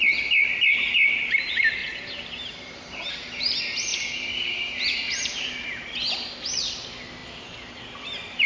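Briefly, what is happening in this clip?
Birdsong ambience: many birds chirping, with short, high, falling chirps throughout.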